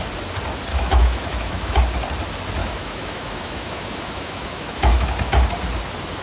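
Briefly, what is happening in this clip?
Soft clicking of typing on a slim low-profile keyboard, in irregular runs of keystrokes with short pauses between.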